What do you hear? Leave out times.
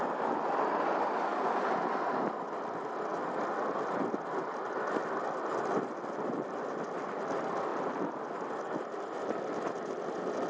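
Steady rumbling road and wind noise from a camera riding on a moving bicycle.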